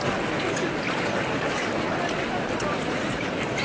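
Crowd of people talking at once, a steady, dense chatter of many voices with no single voice standing out, inside a large church.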